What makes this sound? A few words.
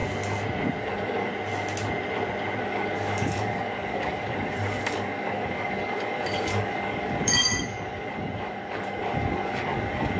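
lathe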